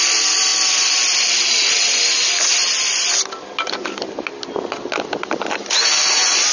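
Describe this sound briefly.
Cordless drill running in repeated bursts as it bores holes through a thin clear plastic box: a steady high-pitched motor whine that starts and stops.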